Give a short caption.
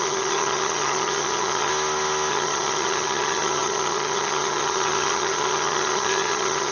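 A machine running steadily, a constant hum of several tones with hiss above it, unchanging throughout.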